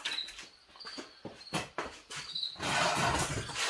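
A person moving into a seat at a workbench: faint knocks and small squeaks, then a longer stretch of rustling and shuffling as he settles in, starting about three seconds in.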